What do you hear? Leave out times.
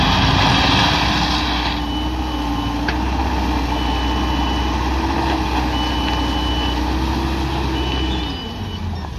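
Caterpillar backhoe loader's diesel engine revving up and settling back as it works a gravel pile.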